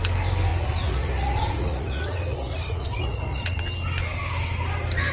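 Light clinks and scrapes of spoons on clay bowls, with birds chirping and a steady low hum underneath.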